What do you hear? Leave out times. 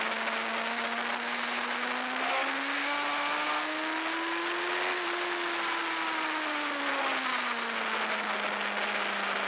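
A racing motorcycle's engine running hard at speed, heard from onboard with wind rushing over the microphone.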